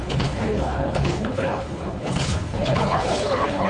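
Several people talking over one another in a room, with short rustling and handling noises over a steady low hum.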